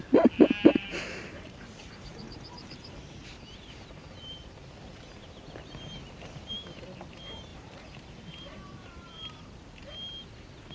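A sheep bleats loudly about half a second in, a wavering call. After that a small bird chirps a short high note roughly once a second, with one quick trill early on.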